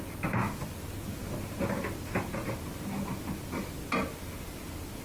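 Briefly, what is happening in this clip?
Scattered sharp clicks and knocks of hands handling fittings in a small unit bath, where the burnt-out light is being dealt with.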